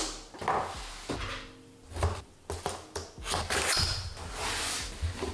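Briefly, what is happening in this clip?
Cardboard shipping box being handled and opened on a desk: irregular knocks, thuds, scrapes and rustling of cardboard and packaging, ending with the laptop in its sleeve being slid out of the box.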